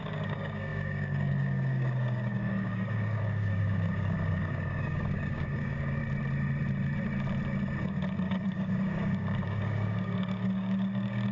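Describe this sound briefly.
Motorcycle engine running at track speed.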